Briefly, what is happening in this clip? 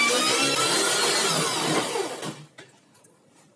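Corded electric drill turning a hole saw through a dark laminated plywood board, the motor's whine dipping and recovering in pitch as the teeth bite.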